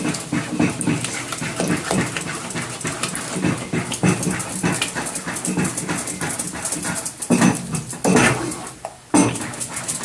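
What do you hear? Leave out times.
Wooden spoon stirring thick chocolate pudding in a saucepan: a steady run of faint, wet scraping strokes against the pan.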